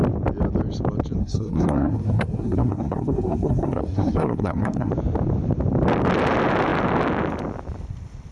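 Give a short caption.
Strong wind buffeting the camera microphone.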